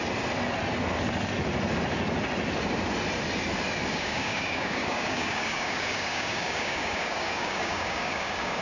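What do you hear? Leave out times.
Express passenger train passing at speed, a steady loud rush of wheels on rail with clickety-clack.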